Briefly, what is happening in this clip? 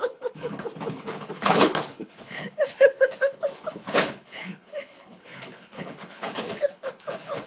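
An English Springer Spaniel tearing and chewing apart a cardboard box, with irregular bursts of ripping and crunching cardboard.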